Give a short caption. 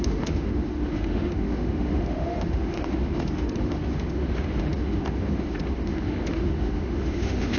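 Scattered light metallic clicks and taps as a loosened bolt is unthreaded by hand under a car, over a steady low hum.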